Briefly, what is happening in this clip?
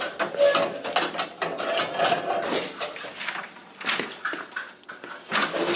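Quarters pouring out of a metal laundromat coin box into a plastic bucket already holding coins, clattering and clinking in several bursts with short pauses between.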